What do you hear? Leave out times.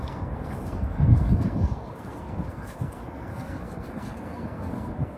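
Wind buffeting the microphone outdoors.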